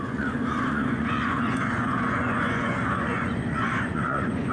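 A crowd of birds calling at once in a dense, overlapping chorus of harsh, caw-like calls.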